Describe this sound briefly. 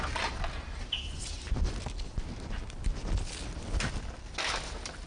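Window tint film being trimmed with a blade and handled on a workbench: scattered crinkles, taps and clicks over a steady low hum.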